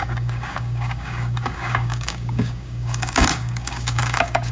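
Light, irregular clicking and tapping of a cardboard board book's sliding hammer tab being worked back and forth. A louder single knock a little over three seconds in comes as the stiff board page is turned.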